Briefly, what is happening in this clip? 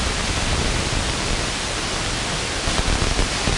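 Steady rush of wind buffeting the camera microphone during a parachute descent under canopy, with a few brief sharp clicks.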